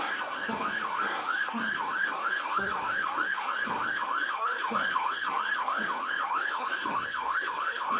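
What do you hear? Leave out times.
Fire engine siren sounding a fast yelp.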